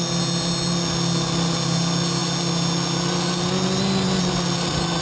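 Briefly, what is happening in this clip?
Y6 multirotor's six brushless motors and propellers running steadily in flight, heard up close from a camera hard-mounted on the frame, with the pitch wavering a little as the throttle changes.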